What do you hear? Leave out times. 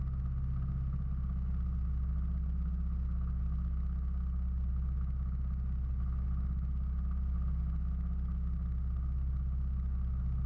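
Railroad speeder (track motorcar) engine idling steadily, a loud, low, even note that never speeds up or slows down.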